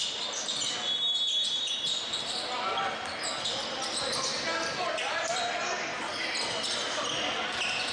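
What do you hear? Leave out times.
Live basketball game sounds in a large gym: the ball dribbling on the hardwood floor, mixed with indistinct players' voices and calls.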